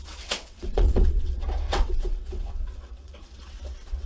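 Clear plastic wrapper on a trading-card pack crinkling and crackling as it is unwrapped by hand. There are sharp crackles about half a second, a second and two seconds in, a dull handling thump around the one-second mark, and softer rustling near the end.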